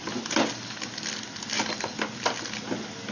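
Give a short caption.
Baby making two drawn-out coos.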